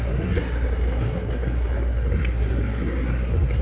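Ice hockey play in close: skates scraping and carving the ice over a steady low rumble, with a few faint clicks of sticks and puck.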